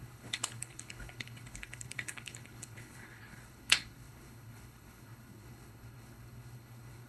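Typing on a computer keyboard: a sharp click at the start, then a quick run of key clicks for a couple of seconds, and one louder single click about halfway through.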